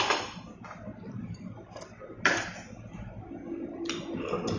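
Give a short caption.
Tableware clinking at a meal: bowls, plates and chopsticks knocking together in a few scattered sharp clinks.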